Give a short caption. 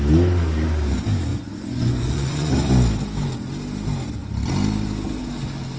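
Honda EK Civic's naturally aspirated K24 four-cylinder being revved in short blips.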